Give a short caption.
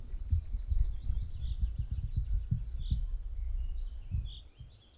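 Nightingale singing short, spaced notes and a few quick sweeping phrases, not yet long trills, under a heavy low rumble on the microphone.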